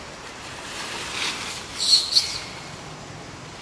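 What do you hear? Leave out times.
Monkeys moving through leafy undergrowth and dry leaf litter: intermittent rustling.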